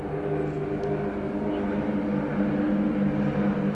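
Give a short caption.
A formation of four Extra 330LX aerobatic aircraft flying overhead, their piston engines and propellers droning with several overlapping tones.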